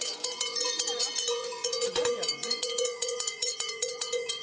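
Several cowbells rung rapidly and continuously by people walking in a procession, their overlapping strikes ringing at a few different pitches, with voices mixed in.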